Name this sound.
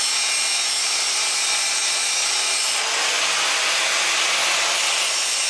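angle grinder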